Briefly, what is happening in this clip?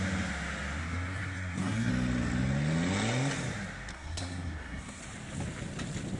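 A competition car's engine revving hard, its pitch rising and falling several times.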